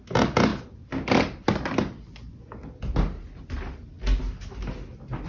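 Footsteps on a hardwood floor, with knocks and rubbing from a handheld phone being carried while walking: a run of irregular thuds and taps, a few a second, with two deeper thumps near the middle.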